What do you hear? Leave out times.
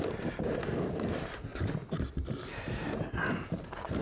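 Heavy cardboard box of baling wire being shifted against the steel wire holder of a square hay baler, making irregular knocks, scrapes and rustling.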